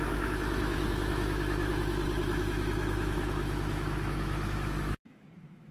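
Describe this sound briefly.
Ford Transit van's diesel engine idling steadily after a cold start in hard frost.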